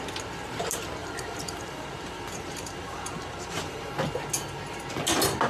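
Small clicks and handling noises over a steady room background: one sharp click about half a second in, and a cluster of quick clicks and rustling near the end.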